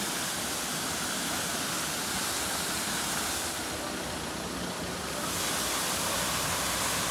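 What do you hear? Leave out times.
Fountain with a tall central jet and a ring of arcing jets falling into its stone basin: a steady rush of splashing water.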